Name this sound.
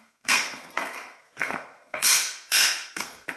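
hammer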